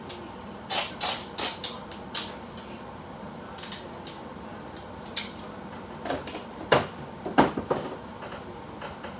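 Scattered sharp knocks and clicks, a quick cluster about half a second in and the loudest few around six and a half to seven and a half seconds in, over a steady low hum.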